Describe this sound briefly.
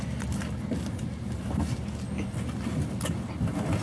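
Puppies drinking from a steel water bowl and scuffling on gravel: scattered small clicks, laps and splashes, over a steady low hum.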